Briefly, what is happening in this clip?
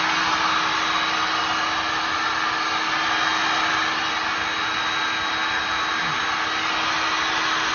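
A handheld hot-air blower such as a heat gun runs steadily with a constant whir and a steady hum from its motor.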